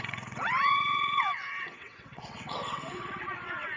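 A small gas mini bike engine running with a rapid low putter, which fades out about two seconds in. About half a second in comes a loud, high-pitched held cry lasting about a second and falling off at the end, with laughter.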